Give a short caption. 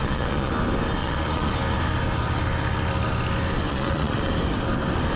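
49cc Motoped Survival Bike engine running steadily at cruising speed, with wind and road noise over it.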